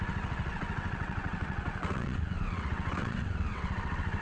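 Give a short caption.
Jawa motorcycle's single-cylinder engine running at low speed while being ridden, a steady rapid putter.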